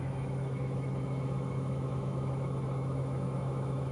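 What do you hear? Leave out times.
Cabin noise of a Piper Meridian in flight.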